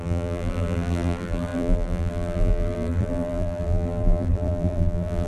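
KTM 690 supermoto's single-cylinder engine accelerating hard through the gears. The pitch climbs steadily in each gear and drops at three upshifts, about a second and a half, two and a half and four seconds in. Wind rumbles on the microphone throughout.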